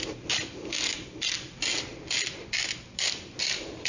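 Salt grinder being twisted by hand: a regular run of short, dry grinding crunches, about two a second.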